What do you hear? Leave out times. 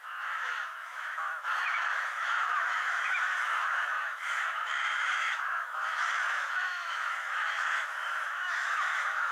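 A flock of crows cawing, many overlapping calls forming a continuous din.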